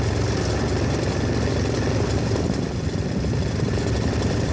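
A steady, low engine drone, as of an engine idling, holding an even level throughout.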